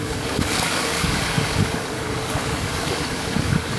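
Outdoor field sound over open water: wind buffeting the microphone with a low rumble and a faint steady hum, and a single knock about half a second in.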